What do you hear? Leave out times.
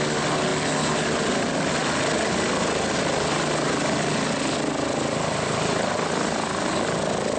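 Medical helicopter hovering low and setting down: loud, steady rotor and turbine noise.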